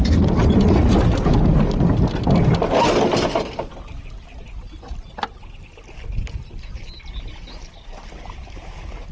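Water rushing and splashing around a small boat for about four seconds, then dropping to quieter lapping and dripping with a few small ticks.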